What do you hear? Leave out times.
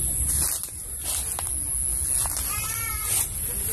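Mango leaves and twigs rustling and brushing against a handheld phone as it is pushed in among the branches, giving many short scrapes and knocks. A steady high hiss runs underneath.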